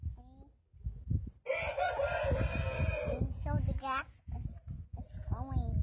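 A rooster crowing once, starting about one and a half seconds in and lasting about two seconds.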